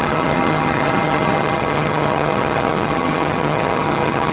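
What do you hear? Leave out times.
Electric motor and propeller of an FPV flying wing whining steadily, heard through the onboard camera with heavy wind rush. The pitch sags slightly.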